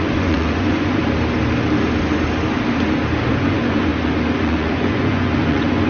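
Steady mechanical hum of a room appliance, an even drone with a low tone that neither rises nor falls.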